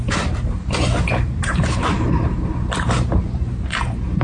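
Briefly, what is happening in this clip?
A person chewing food with their mouth close to the microphone: faint, irregular small clicks and crunches of eating.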